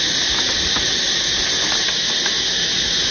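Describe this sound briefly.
A steady high-pitched insect chorus droning without a break.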